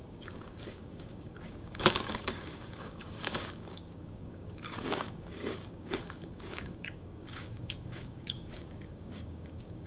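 A person chewing crunchy corn-and-rice snack crisps close up, with irregular crisp crunches; the loudest crunch comes about one and a half seconds in.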